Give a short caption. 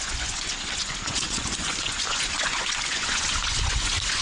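Shallow creek water trickling over stones while dogs wade and splash through it, with many small scattered splashes and clicks.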